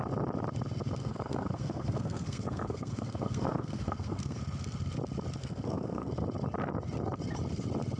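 Motorcycle engine running steadily at cruising speed while riding, with wind rushing over the microphone.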